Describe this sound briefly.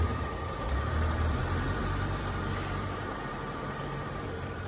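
Hydraulic plywood cold press running, its pump unit giving a steady whine while the rams press the veneer stack against the top platen.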